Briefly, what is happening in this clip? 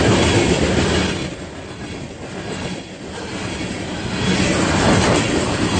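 Union Pacific coal train's cars rolling past close by: a steady loud rumble of steel wheels with clickety-clack over the rail joints.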